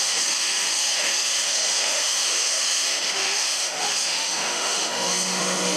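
Fuel-injected Chevrolet Nova drag car doing a burnout: the engine is held at high revs while the rear tyres spin in smoke. The revs dip briefly about three seconds in, then climb and hold steady again.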